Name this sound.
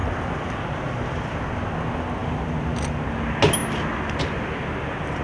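whistle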